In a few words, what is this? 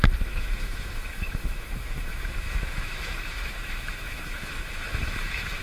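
river water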